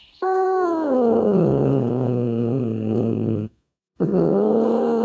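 Clouded leopard calling: two long, loud calls, each starting high and sliding down in pitch, with a brief break between them a little past halfway.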